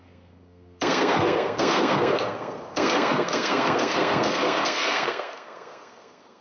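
Benelli M4 12-gauge semi-automatic shotgun fired in a rapid string of shots, beginning about half a second in and ending about four seconds later, each blast with an echoing tail.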